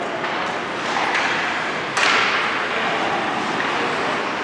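A single sharp crack of a hockey puck impact about two seconds in, echoing through the rink, over steady arena noise.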